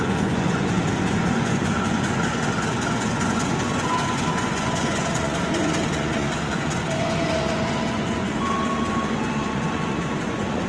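Passenger train's carriages rolling slowly past a station platform as the train pulls out: a steady rumble of steel wheels on rail, with a few faint, short squeals now and then.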